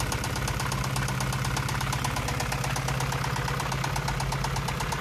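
Acura Integra's B20 VTEC hybrid four-cylinder engine idling at a steady speed with a rapid, even knock, which the owner guesses is a spun bearing.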